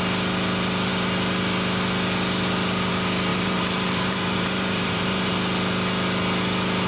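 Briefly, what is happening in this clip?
Steady machine hum holding one low pitch with its overtones, with a few faint clicks over it.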